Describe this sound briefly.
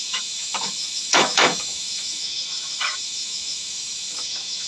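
A steady high-pitched chorus of insects, with scattered taps and knocks of bamboo battens being handled on a bamboo roof frame.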